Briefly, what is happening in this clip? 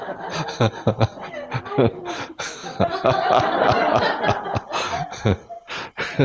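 A small group laughing in short, irregular bursts, with the man at the microphone chuckling along.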